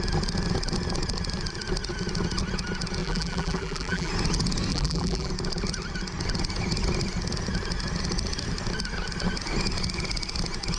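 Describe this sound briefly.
Traxxas 1/16 Summit RC truck's electric motor and gears whining as it drives through long grass, with a rushing noise of the grass against the body and tyres, heard from a camera mounted on the truck.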